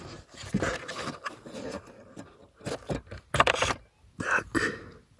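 Hard plastic clicking and scraping as the AC evaporator temperature sensor (G263) is twisted and pulled by hand out of its seat in the evaporator housing, in short irregular bursts.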